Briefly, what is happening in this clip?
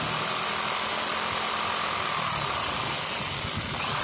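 Electric jigsaw cutting through a painted wooden board.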